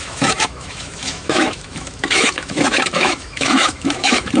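A spoon stirring and scraping in a large aluminium pot, working pounded curry paste and kaffir lime leaves into a coconut-cream curry base, in a quick run of irregular strokes.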